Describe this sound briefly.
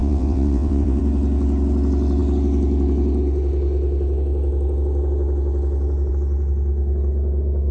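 Vintage race car engine running at a loud, steady idle with a strong low rumble.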